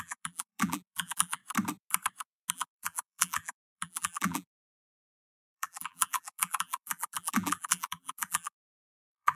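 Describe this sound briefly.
Simulated mechanical-keyboard keystroke clicks from the Mechvibes typing-sound software, one click per key press, in quick runs of typing with short pauses.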